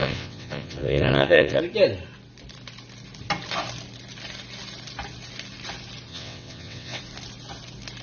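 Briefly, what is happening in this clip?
Rice frying in a nonstick wok, sizzling steadily while a wooden spatula stirs it, with frequent small scrapes and taps against the pan as turmeric is mixed in for Java rice.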